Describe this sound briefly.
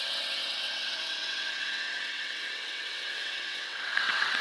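Light aircraft's propeller engine running steadily with a low hum.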